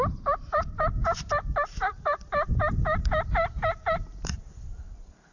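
Wild turkey yelping: a long, even run of about eighteen loud yelps at roughly four a second, over footsteps swishing through dry grass. A single sharp click follows soon after the calls stop.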